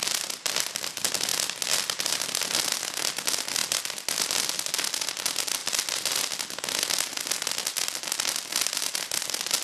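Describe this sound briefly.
Ground firework fountain, a 15-step multi-effect fountain, spraying sparks with a continuous hiss and dense crackling.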